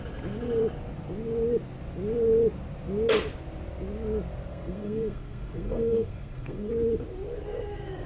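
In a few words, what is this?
chicken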